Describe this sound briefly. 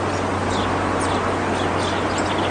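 Small songbirds giving many short, faint, high chirps, scattered irregularly over a steady background hiss.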